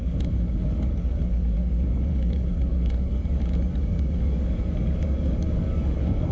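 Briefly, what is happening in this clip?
Wind buffeting the microphone of a handlebar-mounted action camera on a road bike moving at speed: a loud, steady low rumble.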